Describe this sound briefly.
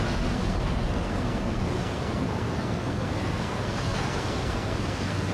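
Boat engines running amid rushing, churning water, with wind buffeting the microphone.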